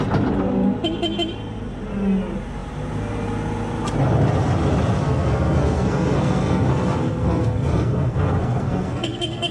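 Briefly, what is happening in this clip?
Vehicle engine running.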